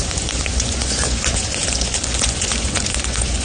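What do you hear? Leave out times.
Open wood fire crackling under a grill grate, with irregular sharp pops, a handful of them louder than the rest, over a steady low rumble.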